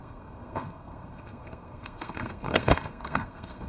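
Plastic Lego bricks clicking and scraping as they are handled and pressed together, with a quick run of clicks in the second half.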